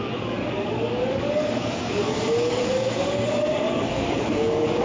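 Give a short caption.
Tokyu 9000 series electric train pulling away from a station, its VVVF inverter whining.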